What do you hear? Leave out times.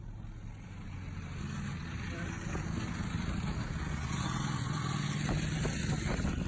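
Ducati sportbike engine accelerating hard.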